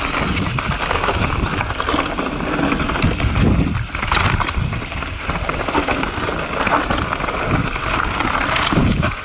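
Mountain bike riding a rough dirt trail: steady tyre noise with continual rattling and clicking from the chain and frame over the bumps, a few harder knocks among them, and wind buffeting the microphone.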